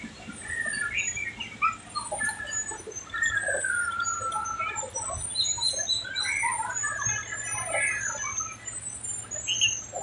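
Many small birds chirping and calling in the trees, short high chirps and gliding whistles overlapping throughout, over a faint steady low hum.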